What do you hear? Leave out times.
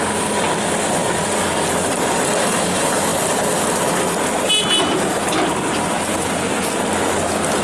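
Bobcat S650 skid steer loader's 74 hp turbo diesel engine running steadily as the machine drives and turns on gravel.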